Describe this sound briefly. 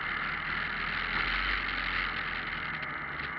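Steady running noise heard from a camera mounted on a moving vehicle.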